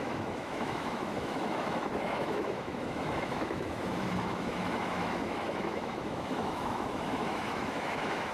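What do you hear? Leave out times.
Long-distance passenger train passing through the station at speed.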